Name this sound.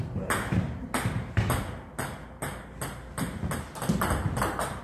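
table tennis ball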